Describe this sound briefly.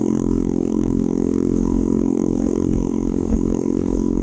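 Honda Ruckus scooter's small single-cylinder four-stroke engine running steadily under way, heard from the handlebars.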